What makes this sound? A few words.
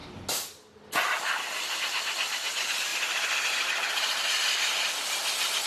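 steam cleaner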